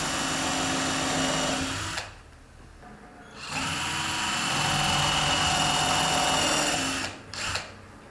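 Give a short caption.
Brushless 48 V cordless drill-driver running under load in a small pine block.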